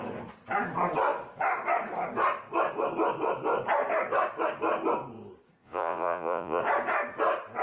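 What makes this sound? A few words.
dog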